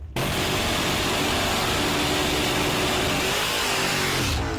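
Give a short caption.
Drag racing car at full throttle: a low engine rumble.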